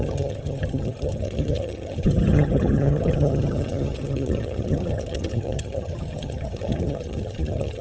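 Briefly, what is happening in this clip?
Scuba regulator breathing recorded underwater.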